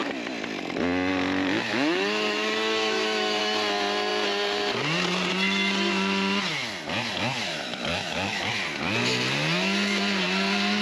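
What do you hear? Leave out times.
Two-stroke chainsaw revving up again and again, holding high and dropping back, as it cuts through plastic car interior trim.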